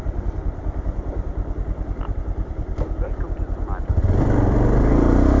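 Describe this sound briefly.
A Bajaj Pulsar 220F's single-cylinder engine running steadily as the motorcycle rides at low speed. It gets louder.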